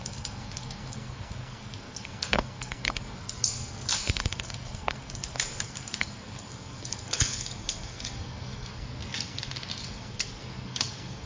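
Protective plastic film being peeled off a new Samsung Galaxy Z Flip 4, first from the screen and then from the back: scattered sharp crackles and clicks with a few short rasping tears, over a steady low hum.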